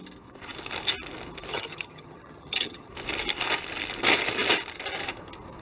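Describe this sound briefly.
Clear plastic kit bag crinkling in irregular bursts as it is pulled off the plastic parts sprues.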